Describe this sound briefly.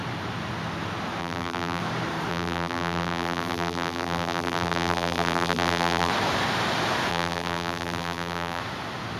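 Ocean surf breaking and washing up onto a sandy beach.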